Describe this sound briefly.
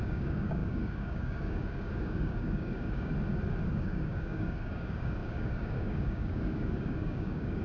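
Airbus A380 cabin noise at a window seat on the upper deck as the aircraft comes in to land: a steady rumble of engines and airflow with a faint steady whine.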